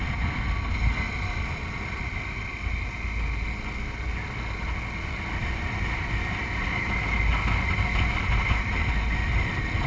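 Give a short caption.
BMW motorcycle engine running under way, mixed with wind and road noise on a bike-mounted camera.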